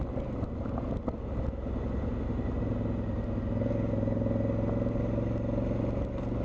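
Motorcycle riding a dirt forest road at a steady speed: the engine runs with an even drone, with a few light knocks about half a second in.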